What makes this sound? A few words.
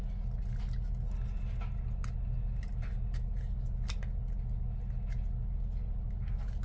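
hand tools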